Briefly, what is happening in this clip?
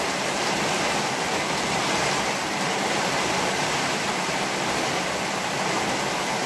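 Heavy rain falling steadily: a loud, even hiss with no thunder claps or other sudden sounds.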